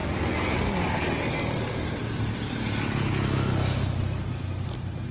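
A motor vehicle's engine running nearby, a low hum that grows louder about three seconds in and then fades.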